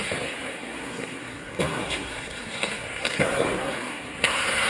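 Ice hockey warm-up on the rink: skate blades scraping the ice in sudden swishes, about two, three and a half and four and a half seconds in, with a few sharp clacks of sticks and pucks.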